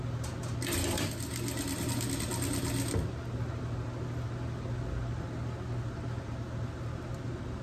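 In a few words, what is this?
sewing machine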